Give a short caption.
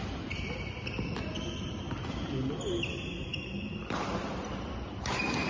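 Badminton rally on an indoor court: sharp racket strikes on the shuttlecock, with court shoes squeaking on the court surface between the hits.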